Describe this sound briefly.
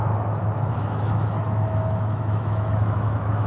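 Distant diesel locomotive approaching at low speed, its engine a steady low hum.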